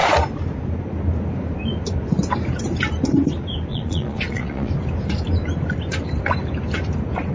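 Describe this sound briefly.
Muddy water splashing and dripping as hands grope and scoop in a shallow, water-filled hole in mud: irregular small splashes and drips throughout.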